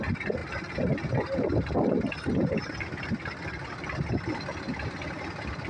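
Engine of a fishing launch running steadily as the boat moves under way.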